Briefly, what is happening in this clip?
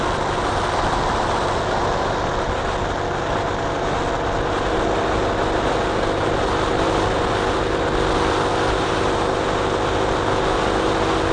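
Ural Retro sidecar motorcycle's flat-twin engine running at a steady cruising speed, mixed with wind and road noise.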